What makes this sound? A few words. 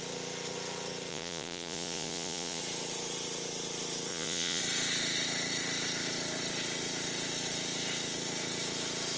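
small engine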